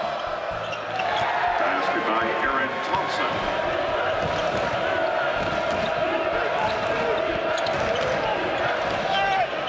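A basketball dribbled on a hardwood court during live play, over a steady murmur of arena crowd and voices.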